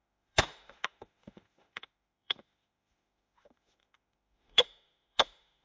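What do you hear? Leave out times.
Sledgehammer striking steel splitting wedges driven into a pine log.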